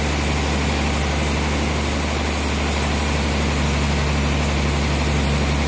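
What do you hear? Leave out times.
Large log band saw running free with a steady low machine hum between cuts, while the log is being positioned.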